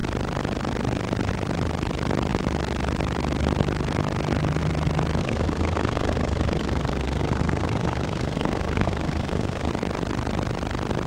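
Steady hiss with a low hum beneath it, the noise of a worn, damaged VHS transfer of an old film soundtrack.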